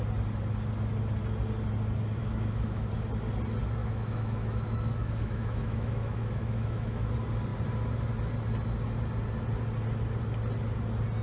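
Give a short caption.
Classic car driving at a steady speed, heard from inside the cabin: a steady low engine drone with road noise.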